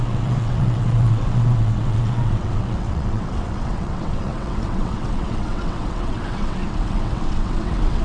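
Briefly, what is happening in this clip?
Steady low rumble of wind and tyre noise while riding a bicycle along an asphalt bike path.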